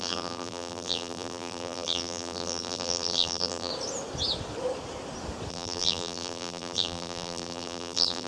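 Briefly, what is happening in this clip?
Garden birds calling: scattered short, high chirps with a few brief twittering runs, over a steady outdoor hiss.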